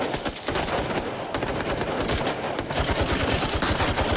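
Sustained automatic gunfire in a firefight, at about ten shots a second, with a heavier, denser burst from about three seconds in.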